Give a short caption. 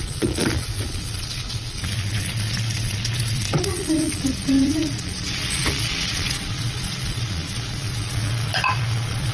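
Diced bacon and onion frying in a nonstick pan with a faint steady sizzle, broken by a few sharp clicks of a utensil striking the pan.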